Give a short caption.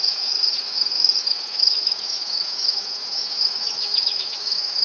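A steady chorus of singing insects: an unbroken high-pitched trill at two pitches, one above the other.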